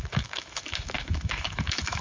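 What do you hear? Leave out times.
Loose scree stones crunching and clattering as people move down a steep gravel slope, the stones shifting underfoot.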